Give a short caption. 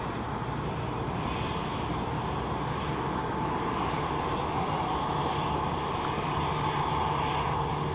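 Boeing 787-9's jet engines running as the airliner taxis past, a steady rumble and hiss that grows slowly louder.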